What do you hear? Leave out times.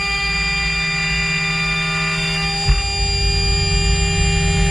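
Router spindle whining steadily as a spiral chip-limiting finishing-rougher bit mills a half lap in wood.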